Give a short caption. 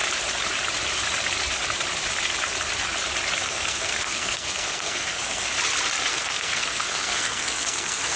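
Steady rushing splash of water pouring over a small rock waterfall into a stone basin.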